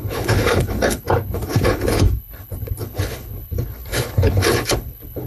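Close handling noise of a metal sink drain fitting being held and turned by hand: irregular rubbing, rustling and small knocks, the sharpest click a little under two and a half seconds in. The drain's nut will not stay up on the threads.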